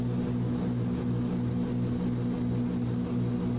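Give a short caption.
Cessna T303 Crusader's twin piston engines and propellers heard from inside the cabin during the climb after takeoff: a loud, steady drone with a regular throb.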